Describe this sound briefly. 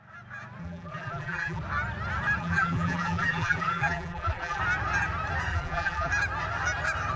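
A large flock of geese honking, many calls overlapping into a dense clamour over a low rumble.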